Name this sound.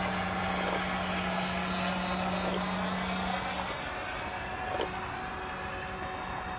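model airplane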